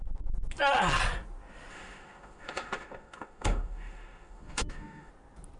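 A man groans with effort, pulling against a door held shut by an electromagnetic lock. About three and a half seconds in there is a thunk from the door, and a second later a sharp click as it comes free and opens.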